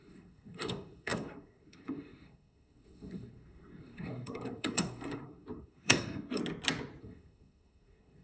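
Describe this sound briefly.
Steel wrenches clicking and scraping on a brass quick-disconnect fitting as it is tightened onto a compressed-air line: a string of irregular short clicks and knocks.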